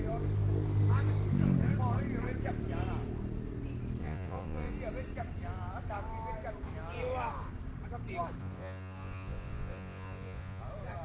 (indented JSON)
{
  "title": "Wenhua Park, Beitou, Taipei City - Drunkard",
  "date": "2013-09-16 18:52:00",
  "description": "A group of alcoholics is a dispute quarrel, Traffic Noise, Zoom H4n+ Soundman OKM II",
  "latitude": "25.14",
  "longitude": "121.50",
  "altitude": "19",
  "timezone": "Asia/Taipei"
}